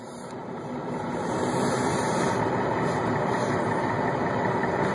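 Steady running noise of a rail movement shoving a tank car, engine and rolling noise blended into an even rumble. There is a short click and a sudden drop in level just after the start, and then the noise builds back up and holds.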